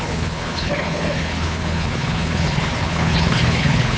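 A motor engine's low, steady drone, growing gradually louder, with a few faint light ticks over it.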